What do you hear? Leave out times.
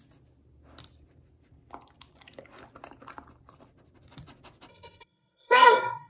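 A curly-coated dog's claws scratching and clicking faintly on a granite countertop as it noses along the surface.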